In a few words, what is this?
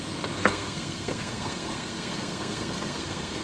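frying pan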